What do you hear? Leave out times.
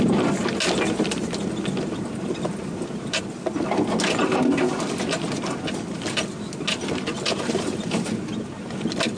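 Vehicle crawling along an overgrown trail, heard from inside the cab: branches and brush scraping along the body, with many sharp knocks over a low engine hum.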